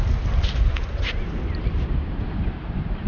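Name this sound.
wind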